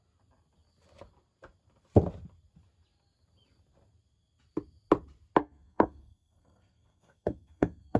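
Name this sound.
chopping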